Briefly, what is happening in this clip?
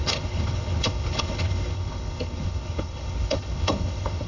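Scattered small plastic clicks and taps as a replacement park detect switch is worked and snapped into its plastic housing on the gear shifter.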